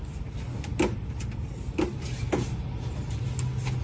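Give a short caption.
Handling noise as a thin flexible CIGS solar panel is moved and laid flat on the ground: a few scattered knocks and rustles over a low steady rumble.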